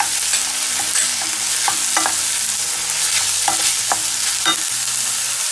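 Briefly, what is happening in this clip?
Diced onion and bell peppers sizzling in oil in a stainless steel frying pan while a spatula stirs them, scraping and tapping against the pan in frequent short clicks.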